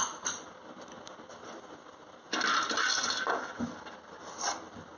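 Raw peanuts being dry-roasted and stirred with a spatula in a metal kadai, with no oil and no sizzle. Two light clicks come at the start, then a cluster of scraping, rattling strokes about two and a half seconds in, and one more near the end.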